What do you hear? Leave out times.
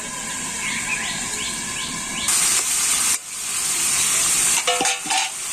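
Food sizzling as it fries in a pan, with a spatula scraping and knocking against the pan as it is stirred.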